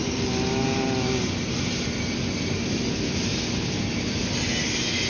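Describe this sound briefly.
Steady machinery noise of a steel fabrication shop: a constant low hum under a broad hiss.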